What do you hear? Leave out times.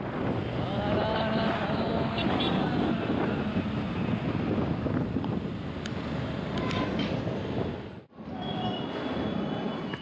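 Wind rushing over the microphone of a motorcycle riding at highway speed, about 84 on the speedometer, mixed with engine and road noise.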